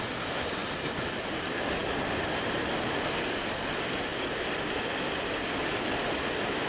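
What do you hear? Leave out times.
Kawasaki Versys motorcycle riding along a road, heard from a camera on the bike.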